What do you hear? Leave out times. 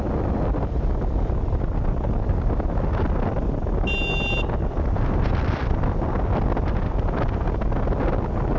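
Steady wind buffeting the microphone of a moving motorcycle, over the bike's engine running underneath.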